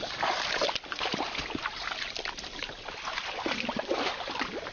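Footsteps along a wet, muddy trail and bodies brushing through leaves and undergrowth: a run of irregular scuffs, rustles and knocks with no steady rhythm.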